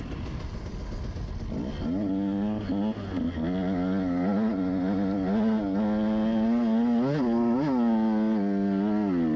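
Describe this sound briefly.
KTM 125 two-stroke dirt bike engine ridden off-road.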